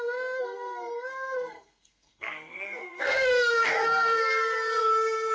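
Siberian husky howling: one long wavering howl that stops about one and a half seconds in, then after a short pause a second howl rises and is held, louder and steady.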